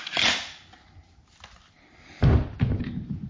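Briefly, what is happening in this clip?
Parts being handled while an outboard's recoil starter assembly is taken off the powerhead.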